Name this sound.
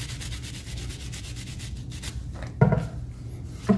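scrub brush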